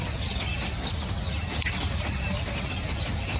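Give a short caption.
Birds chirping and calling over a steady low rumble.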